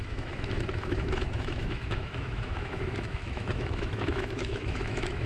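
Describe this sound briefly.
Mountain bike riding over a rocky, loose-stone trail: constant wind rumble on the microphone, with the tyres crunching over gravel and frequent rattles and knocks as the bike bounces over rocks.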